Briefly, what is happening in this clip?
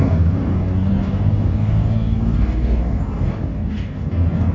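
Steady low rumble of a road vehicle driving at speed, heard from inside it, with road noise and frequent light rattles and knocks from the body.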